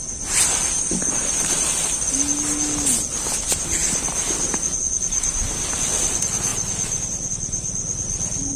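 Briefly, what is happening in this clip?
Steady high-pitched insect trilling, a chorus of crickets or similar insects, with a few faint knocks from handling fishing gear.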